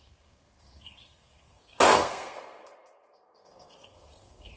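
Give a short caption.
Sig Sauer P226 pistol fired slow and deliberate, one aimed shot at a time.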